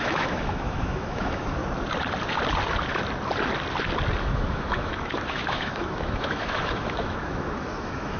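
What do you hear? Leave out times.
Steady wind and water noise.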